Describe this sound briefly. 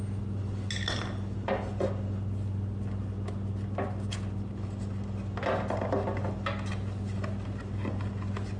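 Scattered sharp clicks, knocks and rattles of plastic and metal parts being handled as a black plastic cover is worked loose and lifted off a generator's control panel, over a steady low hum.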